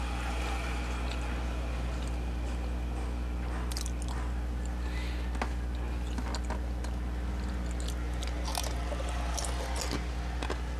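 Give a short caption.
Close-miked eating sounds: chewing with scattered sharp crunches of crispy chips and soft mouth sounds, over a steady low electrical hum that runs under everything.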